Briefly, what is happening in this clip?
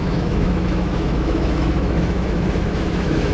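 Inside a glider's cockpit on an aerotow takeoff roll: a steady rumble and rattle from the wheel and airframe on the runway, growing louder as it picks up speed.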